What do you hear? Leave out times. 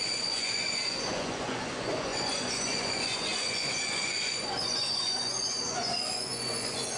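Passenger train cars rolling on the rails with a steady rumble.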